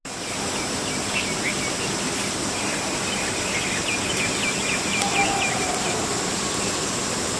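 Common tailorbird calling: scattered short, high chirps, then a quick run of about ten faint notes around four to five seconds in, over steady outdoor hiss with insects.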